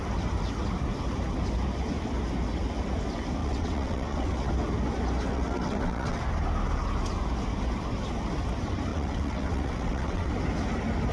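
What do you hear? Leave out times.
Steady low rumble of background road traffic, heaviest in the deep bass, with no distinct events.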